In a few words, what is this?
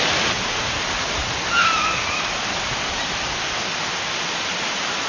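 creek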